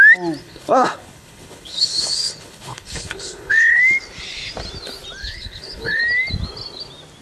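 Herders' whistles driving a flock of sheep: about five short whistles, each gliding upward in pitch, spaced a second or two apart, with a short pitched call about half a second in.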